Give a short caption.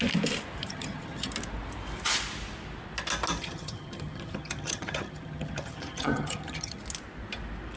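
Scattered metallic clicks and clinks of a wrench working the left rear brake bleeder screw.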